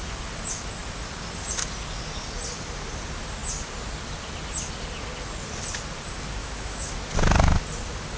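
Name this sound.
bird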